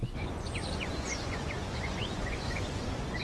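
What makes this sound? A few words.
footsteps, birds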